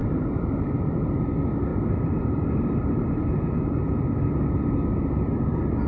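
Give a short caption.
Steady noise of an airliner's turbofan engines and the rushing air, heard from inside the passenger cabin during the climb after take-off.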